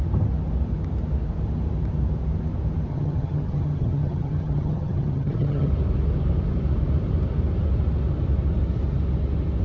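Steady road rumble from a Mercedes-Benz C-Class (W205) at motorway speed: tyre roar with a low engine hum. It grows a little louder and hissier about five and a half seconds in.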